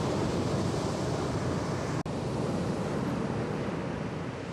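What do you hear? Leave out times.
Ocean surf: waves breaking and washing in, a steady rushing noise with wind on the microphone.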